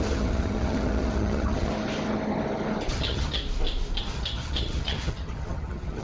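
A faint steady hum over room noise. About three seconds in, it changes abruptly to a low rumble and a quick run of soft scratching strokes, about four a second, from a grooming brush worked through a large dog's long coat.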